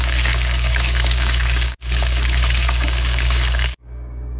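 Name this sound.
frying food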